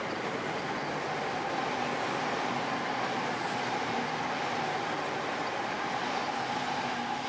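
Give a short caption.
JR East 255 series electric limited express trains running past.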